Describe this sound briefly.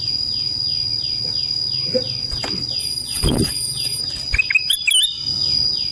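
A caged ruby-throated bulbul (kutilang emas) gives short, sharp, very loud calls in several quick bursts, with long gaps between them. A steady high insect drone runs underneath.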